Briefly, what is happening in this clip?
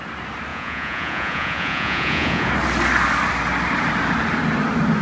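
A vehicle passing by.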